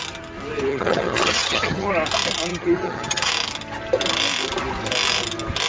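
Big-game fishing reel's clicker ratcheting in repeated surges as a hooked mako shark pulls line off the reel.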